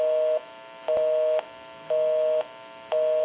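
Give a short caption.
Automatic Electric Monophone rotary dial being dialed.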